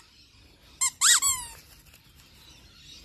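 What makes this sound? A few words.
squeaky toy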